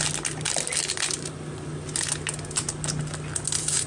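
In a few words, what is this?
card pack wrapper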